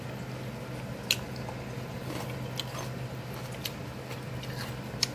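A fork working into grilled salmon on a ceramic plate, giving a few faint separate clicks and taps, over a steady low hum.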